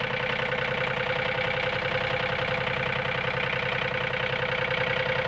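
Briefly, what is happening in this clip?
An RK compact tractor's diesel engine running steadily while its front-loader grapple carries a log.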